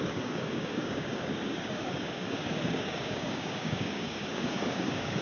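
Heavy tropical downpour with rainwater rushing past, a steady, even wash of water noise.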